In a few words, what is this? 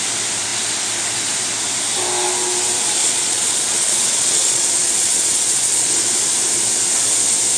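cutting torch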